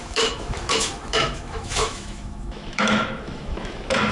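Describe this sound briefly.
Footsteps crunching over broken brick and debris, about eight irregularly spaced steps.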